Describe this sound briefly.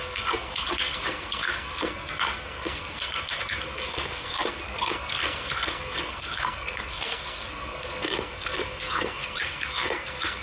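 Thin, hollow sheets of clear ice being bitten and chewed: a dense run of sharp, crisp cracks and crunches in quick, irregular succession.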